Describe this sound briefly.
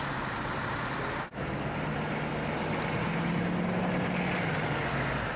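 Humvee diesel engines running.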